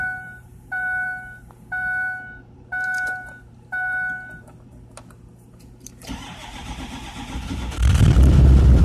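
A Ford F-250's dash warning chime dings five times, about once a second, heard from inside the cab. After a few clicks, the 6.0-litre Power Stroke V8 turbodiesel cranks for under two seconds and catches on a cold start, about seven and a half seconds in, settling into a loud, steady idle.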